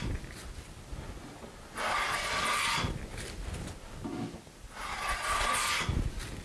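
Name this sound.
hand plane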